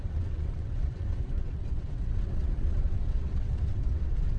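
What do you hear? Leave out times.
Car driving: a steady low rumble of engine and road noise.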